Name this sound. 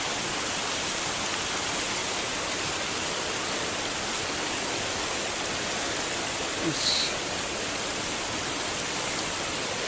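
stream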